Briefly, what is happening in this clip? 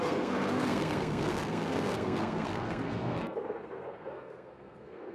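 Lockheed Martin F-22 Raptor's twin Pratt & Whitney F119 turbofans: loud jet noise with a crackle while the jet manoeuvres.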